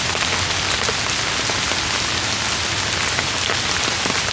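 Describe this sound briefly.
Steady rain falling: an even hiss with many sharp, close drops ticking irregularly through it.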